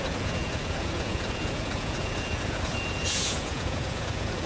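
Heavy truck engine running with a steady low rumble while its reversing beeper sounds faintly. A short sharp hiss of air brakes comes about three seconds in.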